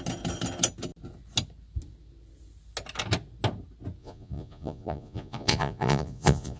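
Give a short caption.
Small hand ratchet with a socket clicking in quick bursts as the bolts of a car battery's hold-down bracket are tightened, with knocks and clicks from the bracket being fitted in between.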